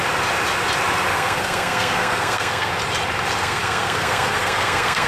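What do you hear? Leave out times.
Case IH Quadtrac 540 tractor's diesel engine running steadily under heavy load, pulling a ripper and disc harrow through the soil.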